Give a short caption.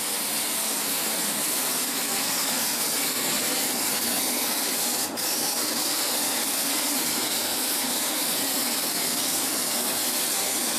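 Air-fed automotive paint spray gun spraying the gray base colour.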